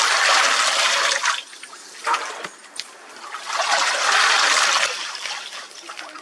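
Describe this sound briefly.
A wooden stick stirring a cauldron of boiling bay laurel berries and water, the liquid sloshing in two long surges, with a few knocks between them.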